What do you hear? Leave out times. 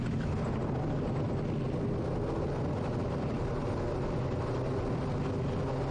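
Quest Kodiak's PT6A turboprop engine and propeller running loud and steady through the landing rollout, with the propeller in full reverse to slow the aircraft on a slippery grass strip.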